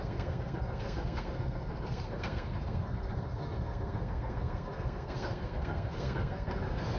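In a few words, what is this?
diesel locomotive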